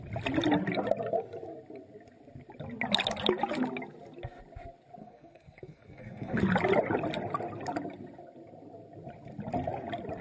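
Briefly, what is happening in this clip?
Scuba breathing heard underwater through a regulator.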